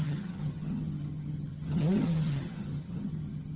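Porsche 992 GT3's 4.0-litre flat-six, breathing through a Fi Exhaust valvetronic catback with its valves closed, blipped from idle twice, about two seconds apart. Each rev rises and falls quickly, and the engine then settles back to a steady idle near the end.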